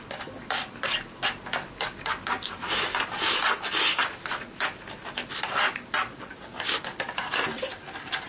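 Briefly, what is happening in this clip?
Disposable wooden chopsticks scraping and clicking against a plastic takeout bento container, shovelling up the last of the rice.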